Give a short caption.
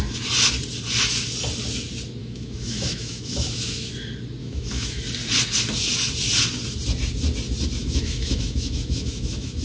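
A cloth rubbing and wiping across a smooth glass-ceramic cooktop in repeated strokes with short pauses.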